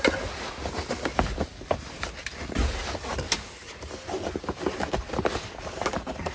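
Heavy canvas boat top being handled: rustling of the fabric with scattered light clicks and knocks as a telescoping aluminium support pole is worked into its sewn pocket.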